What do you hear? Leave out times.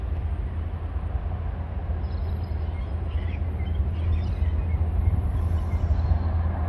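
Diesel locomotive engine rumbling low and steadily as the train approaches, slowly growing louder, with a few faint bird chirps.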